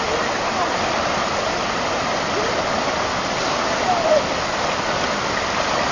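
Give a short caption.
River water rushing steadily through the gaps of a wooden fish weir.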